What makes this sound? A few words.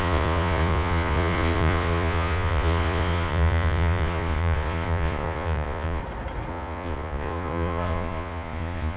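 dump truck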